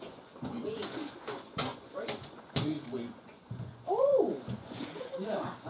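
Low, indistinct voices with several sharp clicks, and a drawn-out voice sound that rises and then falls in pitch about three and a half seconds in.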